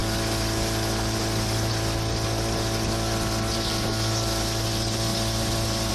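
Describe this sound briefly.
Small motorboat's engine running at a steady speed while under way, with a steady rush of wind over the boat.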